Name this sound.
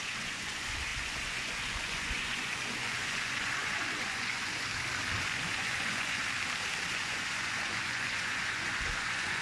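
running water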